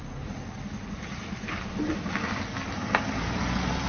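A sedan driving slowly past, its engine and tyres making a low rumble that grows louder toward the end.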